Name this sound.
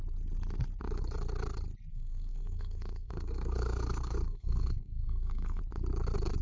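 cat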